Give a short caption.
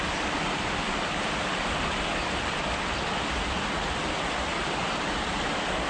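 Steady, even rushing of shallow river water flowing around the angler.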